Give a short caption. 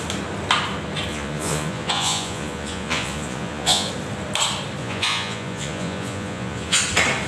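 A fork clinking and scraping against an aluminium wok while instant noodles are eaten from it.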